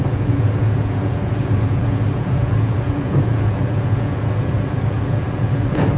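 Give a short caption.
Laundry machine running close by: a loud, steady low hum and rumble that holds level throughout.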